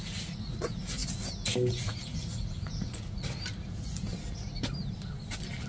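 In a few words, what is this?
shovel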